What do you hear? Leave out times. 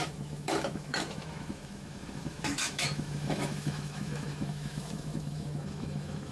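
A ladle stirring thick, simmering jam in an aluminium pressure cooker pot, knocking and scraping against the pot's sides in irregular clinks.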